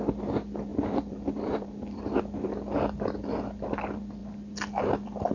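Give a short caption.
Close-miked chewing of refrozen shave ice: many small crisp crunches throughout.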